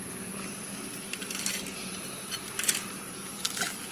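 A few faint clicks and a soft crunch over quiet background as a piece of pretzel bread is handled and bitten into.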